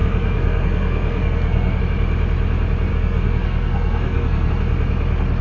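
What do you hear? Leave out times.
A fishing party boat's engine idling steadily, a low, even hum.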